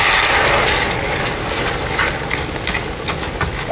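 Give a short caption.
A spatula scraping and tapping against a stainless steel frying pan as apple slices in sugar syrup are stirred, in many short irregular clicks and knocks.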